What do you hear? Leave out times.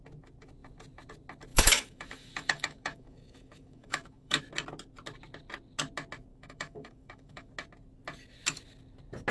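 Metal clicks, clinks and knocks of a screwdriver and screw working in a printer's sheet-steel chassis.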